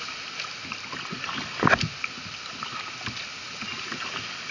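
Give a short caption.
Kayak paddle strokes in floodwater.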